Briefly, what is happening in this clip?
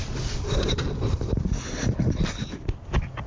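Close work and handling noise in a truck's engine bay: irregular knocks and scrapes over a steady low hum.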